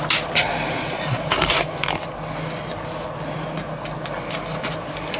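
A sharp click, then faint crackling as a knife saws through the crisp crust of a baked choux pastry cream puff.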